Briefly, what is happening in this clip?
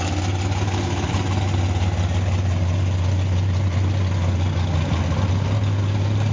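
Drag cars' engines at the strip.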